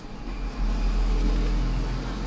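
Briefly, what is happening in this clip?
Steady low rumble of background traffic.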